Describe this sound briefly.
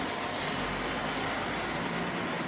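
Car engine hum and tyre road noise heard inside a moving car, steady with slow small shifts in engine pitch and a few light clicks.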